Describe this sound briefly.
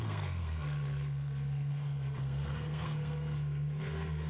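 Supercar engine and exhaust running close by at low revs, loud.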